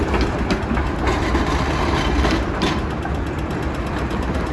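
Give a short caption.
Street traffic with trams passing.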